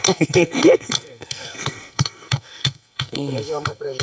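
A small hammer striking a stone over and over, chipping out a hole in the rock: a steady run of sharp taps, about three a second.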